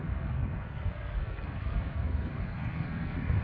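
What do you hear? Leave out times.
Twin-engine widebody jet airliner on its takeoff roll, its engines at high power, the rumble slowly growing louder as it approaches.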